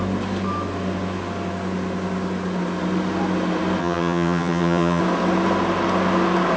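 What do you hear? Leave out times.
Tigercat LX870C tracked feller buncher's diesel engine running steadily under hydraulic work.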